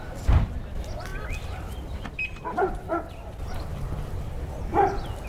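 Short animal calls: a quick group of yelps about two and a half seconds in and another near the end, over faint small-bird chirps, with a single thump about half a second in.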